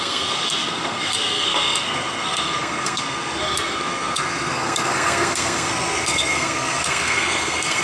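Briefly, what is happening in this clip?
Motor-driven sugarcane juice crusher running, its rollers pressing cane stalks fed in by hand. A steady mechanical drone with a high hum, and a regular ticking through it.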